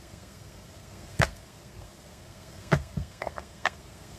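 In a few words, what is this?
wood chopping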